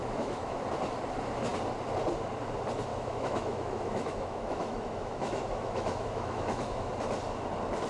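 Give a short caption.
KiHa 54 diesel railcar running steadily along the line, heard from inside the car: the diesel engine drones low and steady while the wheels click over the rail joints again and again.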